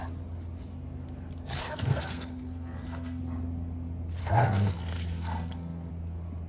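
Two dogs sniffing each other at close range: short breathy bursts about two seconds in and a louder one about four and a half seconds in. A steady low hum runs underneath.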